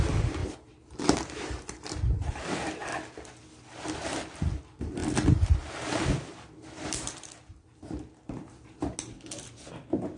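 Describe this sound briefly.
Cardboard box being opened: crinkling and rustling as it is handled, with packing tape torn and cut with scissors in short irregular strokes.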